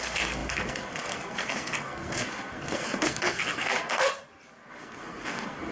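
Crinkling and rustling of the white wrapping as a lightstick is unwrapped by hand, many small crackles that stop about four seconds in.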